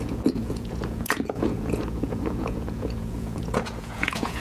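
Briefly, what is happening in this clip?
Close-miked chewing and wet mouth sounds of someone eating soft tiramisu from a wooden spoon: a steady string of small smacks and clicks.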